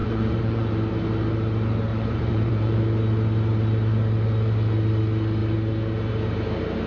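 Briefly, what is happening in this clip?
Toro 6000 Series zero-turn mower's engine running steadily at working speed as the mower drives across the field.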